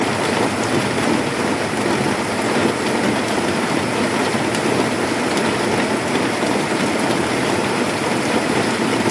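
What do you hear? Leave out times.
Heavy rain falling on a corrugated zinc sheet roof: a steady, dense hiss made of countless small drop impacts on the metal, without thunder.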